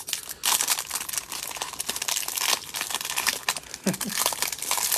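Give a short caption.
Clear plastic wrapper crinkling and tearing as it is peeled off a pack of trading cards by hand, with a run of irregular crackles.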